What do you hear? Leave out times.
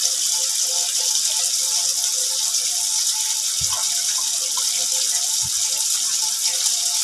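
Water poured in a steady stream from a plastic jug into the top opening of an emptied plastic gravity water filter, splashing into its upper chamber.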